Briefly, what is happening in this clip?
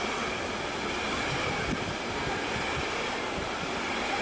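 Freight train of container wagons hauled by two electric locomotives passing close by: a steady, loud rumble of wheels on rails.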